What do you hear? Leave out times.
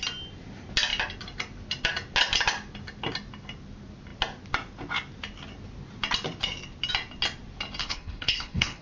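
Hand tools and metal engine parts clinking and clicking in irregular bursts of small sharp knocks, some briefly ringing, with a few duller thuds, as the muffler and heat shield are worked off a small snowmobile engine during teardown.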